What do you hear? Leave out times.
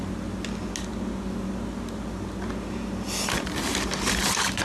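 Thin plastic carrier bag crinkling and rustling in several bursts as it is handled.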